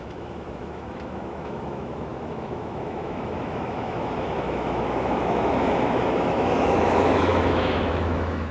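Steady road and wind noise from a moving car, with a low engine hum. The noise swells as two oncoming cars pass close by near the end, then cuts off suddenly.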